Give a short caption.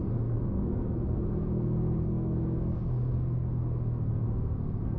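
1997 Subaru Impreza WRX's turbocharged EJ20G flat-four engine running under load at road speed, heard from inside the cabin through a free-flowing exhaust with only a small downpipe silencer and a Luzian LA07B muffler. The engine note climbs steadily and drops sharply a few times.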